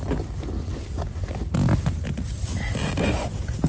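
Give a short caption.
Rustling and handling noise of hands feeding an LED light strip's wire under a car seat, with a few light knocks.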